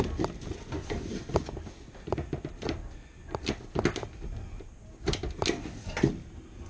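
Hands working at the dryer's vent connection and its metal mounting bracket in a tight gap behind the dryer: irregular sharp clicks, knocks and light metal rattles, with two busier clusters in the second half.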